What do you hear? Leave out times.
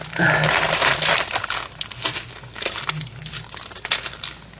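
Packaging crinkling and rustling as small items are handled, with a few sharp clicks.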